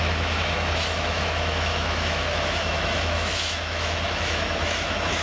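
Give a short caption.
A slow train passing close by: Union Pacific diesel locomotives hauling the unpowered Big Boy 4014 steam locomotive, with a steady low engine drone and rolling wheel and rail noise.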